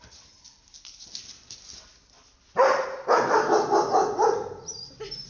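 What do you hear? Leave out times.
Dogs barking.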